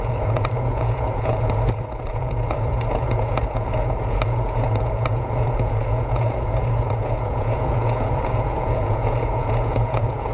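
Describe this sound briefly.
Bicycle riding fast along a concrete sidewalk, heard through a handlebar-mounted GoPro Hero 4: a steady low rumble of wind and road vibration, with many small clicks and knocks as the tyres run over bumps and seams in the path.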